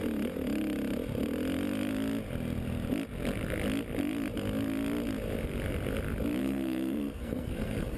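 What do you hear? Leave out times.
Dirt bike engine revving and riding off, its pitch rising and falling again and again with throttle and gear changes, heard from the rider's own helmet.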